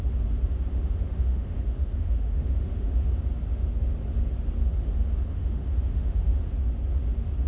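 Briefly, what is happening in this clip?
Towboat engines running steadily: a deep, even rumble with a steady hum above it.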